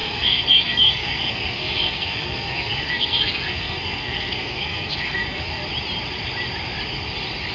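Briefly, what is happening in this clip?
Many wild birds chirping and whistling in short, scattered calls over a steady high hiss and low outdoor background noise.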